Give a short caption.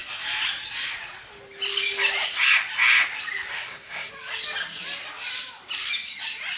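Parrots squawking: a continuous run of loud, repeated calls.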